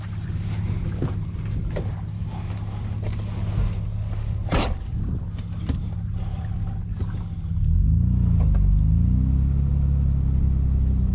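A four-wheel-drive's engine running, heard from inside the cab as it drives on sand. About seven and a half seconds in it gets louder and its pitch rises and falls as the driver revs it, easing off near the end; a single sharp click sounds about four and a half seconds in.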